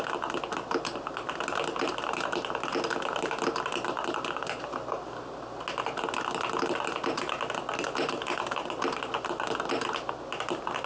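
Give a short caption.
Typing on a GMK67 custom mechanical keyboard with Cherry MX Black linear switches, a PC plate, full foam and GMK Pixel keycaps: a fast, steady run of keystrokes with a few brief pauses.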